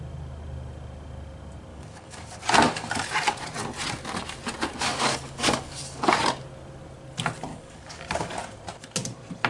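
Plastic air filter housing and pleated paper air filters being handled on a 2004 Honda Civic: a quick run of clicks, clatters and rustling scrapes starting about two and a half seconds in, the first one loudest, with a few more sharp clicks near the end.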